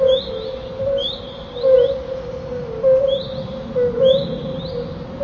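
Swamp ambience: a chorus of calling animals, with short rising high chirps repeating about once a second over a lower, steady run of short calling notes.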